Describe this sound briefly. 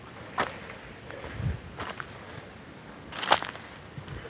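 Footsteps crunching on dry leaves and twigs, with brush rustling.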